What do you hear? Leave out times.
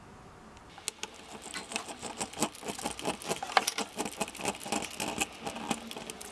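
Screwdriver driving screws into a 3D-printed plastic gearbox housing.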